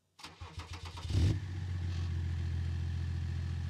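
BMW 530d's M57 three-litre straight-six diesel being started: brief uneven cranking, catching with a short rev flare about one and a half seconds in, then settling into a steady idle.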